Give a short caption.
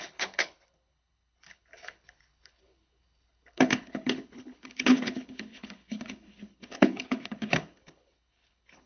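Upright vacuum being handled.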